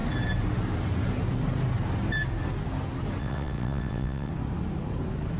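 Steady low rumble of a vehicle or road traffic, with a few brief high-pitched chirps; the loudest chirp comes about two seconds in.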